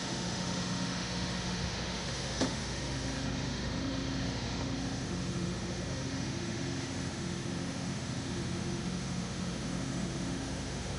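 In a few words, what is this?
machinery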